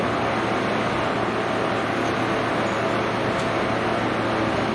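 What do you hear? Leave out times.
Steady mechanical drone of running machinery, with a constant low hum underneath and no rise or fall.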